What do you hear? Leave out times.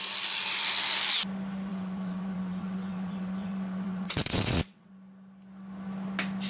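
Electric arc welding steel.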